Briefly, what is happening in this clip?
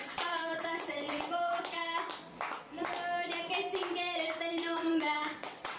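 A woman singing unaccompanied into a microphone, with people clapping along steadily in time.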